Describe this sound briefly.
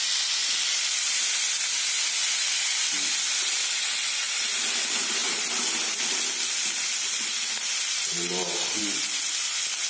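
Pork pieces sizzling steadily in hot oil in a wok, with a spatula stirring them now and then.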